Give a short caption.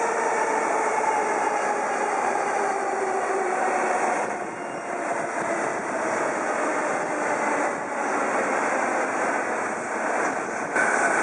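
JR East E233-series electric train pulling in.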